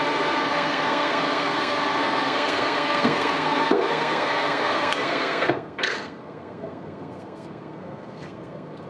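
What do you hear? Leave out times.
Milling machine spindle running steadily with a drill bit in its chuck, drilling a 3/16-inch through hole: a steady machine hum with a whine.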